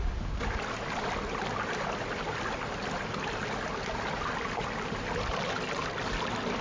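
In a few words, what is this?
stream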